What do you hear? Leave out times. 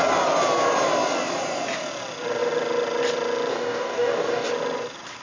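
Silverson L4RT-A laboratory homogenizer mixer running in water.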